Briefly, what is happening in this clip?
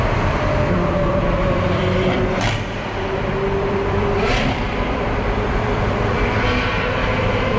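Ferrari 458 Spider's V8 engine running at highway speed over steady road and wind noise.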